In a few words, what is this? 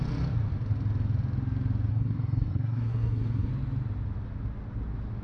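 engine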